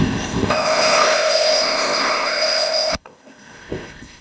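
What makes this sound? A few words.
drill press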